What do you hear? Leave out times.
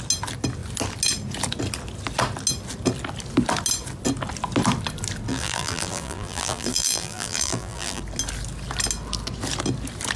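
Hands kneading and squeezing slime in a glass bowl, giving irregular sharp clicks and pops as pockets of trapped air burst.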